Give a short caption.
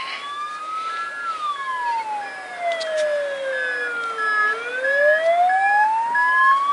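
Ambulance siren on a slow wail.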